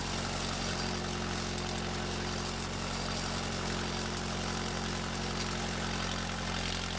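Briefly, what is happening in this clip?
A 45 hp utility tractor's engine running at a steady speed as the tractor drives, heard from the operator's seat close to the upright exhaust. The sound dips briefly a few times.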